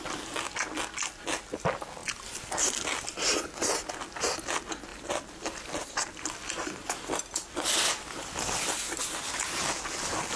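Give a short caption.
Close-miked eating: steady wet chewing and mouth clicks.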